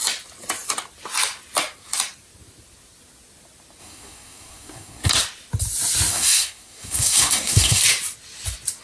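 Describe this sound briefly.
Stickers and planner paper being handled: scattered light clicks and taps on the desk.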